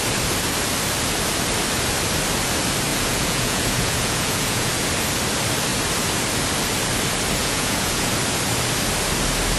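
Steady, even cabin noise of a Cessna 172 sitting with its engine idling and propeller turning, a constant hiss-like wash with no change in pitch or level.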